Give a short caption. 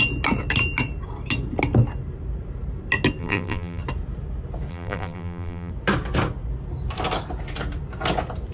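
A metal spoon clinking against a thick glass tumbler while seeds and syrup are spooned in and stirred. A few single ringing clinks come first.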